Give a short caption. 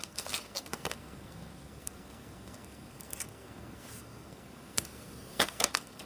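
Wax-paper trading card pack wrapper being torn open and crumpled by hand, crackling in irregular bursts.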